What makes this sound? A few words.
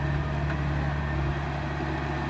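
combine harvester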